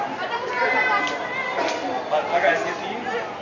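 Chatter of several children's voices, with a child calling out an answer to a riddle.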